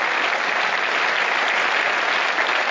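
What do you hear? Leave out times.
Large audience applauding: a moment of silence.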